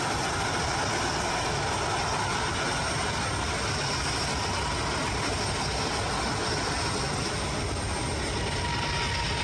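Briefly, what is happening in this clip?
Airliner jet engines running steadily, with a deep rumble under a broad rushing noise.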